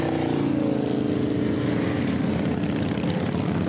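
Motorcycle engine running steadily at low revs, its pitch easing down a little about a second in and then settling.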